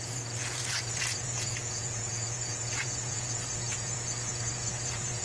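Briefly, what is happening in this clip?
Insects chirring steadily in a high, pulsing chorus, with a few short rustling tears of a corn husk being peeled by hand.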